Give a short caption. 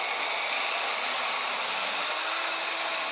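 Power drill with a 21/64 in bit boring into the metal nipple on a Ford Coyote engine's coolant water neck.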